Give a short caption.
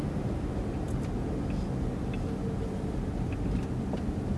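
Car cabin noise while driving.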